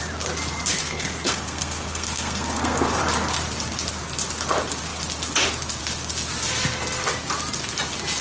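Butter, garlic and rice sizzling on a hot Blackstone flat-top griddle, a steady crackle with frequent small pops.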